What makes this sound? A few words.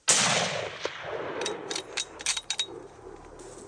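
rifle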